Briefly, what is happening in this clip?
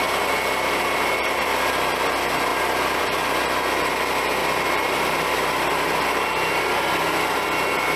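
Homemade bandsaw mill's small engine running steadily under load as the band blade saws lengthwise through a log.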